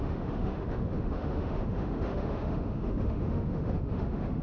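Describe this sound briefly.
Wind buffeting the microphone of a camera on a moving motorcycle, a loud steady rush over a low rumble of engine and road noise.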